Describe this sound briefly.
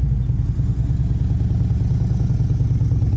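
Harley-Davidson Road King's V-twin engine running steadily at a low, even speed, with no revving.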